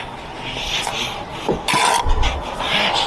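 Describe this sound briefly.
Steel brick trowel scraping mortar and clinking against bricks, in short irregular scrapes and taps as bricks are laid.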